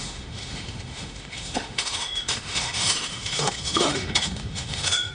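Metal utensils and pots clinking and scraping, with irregular knocks throughout and a sharp clink at the start.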